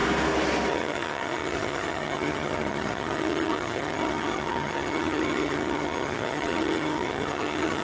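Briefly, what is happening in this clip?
Shop vacuum running: a steady rushing noise with a faint motor whine.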